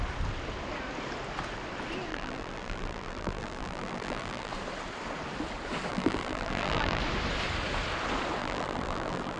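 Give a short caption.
Steady rush of river water with wind buffeting the microphone.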